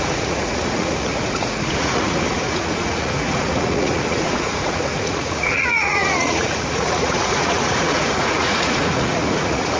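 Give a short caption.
Small waves washing onto a pebble beach, a steady wash of surf.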